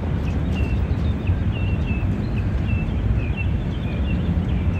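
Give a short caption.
Steady outdoor ambience.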